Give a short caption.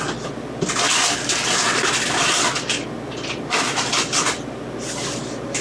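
Rummaging through a pile of cables: intermittent rustling and light clatter.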